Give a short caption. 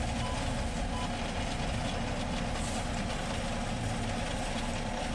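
Bank ATM's coin-counting mechanism running as it counts deposited coins: a steady mechanical whir with scattered small clicks and ticks.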